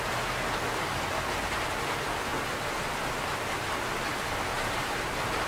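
Steady rain falling, an even hiss that does not let up.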